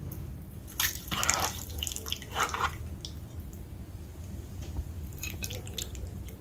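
Metal serving spoon scooping baked cheesy pasta casserole out of a metal baking pan, with soft wet squishing for a couple of seconds about a second in. A few faint clicks follow near the end as the helping goes onto a plate.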